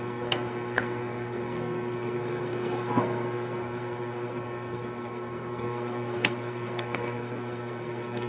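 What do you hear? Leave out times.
A steady electrical hum, with faint squelching and a few light clicks from a spoon stirring gelatin cubes and fruit in a creamy dressing in a plastic tub.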